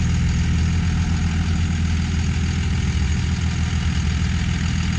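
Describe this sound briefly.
The 5.9-litre Cummins inline-six turbodiesel of a 1999 Dodge Ram 2500, idling steadily.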